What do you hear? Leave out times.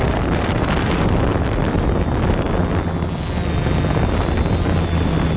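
DJI Phantom 2 quadcopter's motors and propellers running steadily in flight, heard from the camera mounted on it: a steady low hum with a faint high whine, mixed with wind buffeting the microphone.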